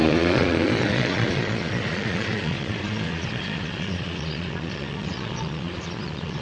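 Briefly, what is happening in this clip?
Steady city traffic noise.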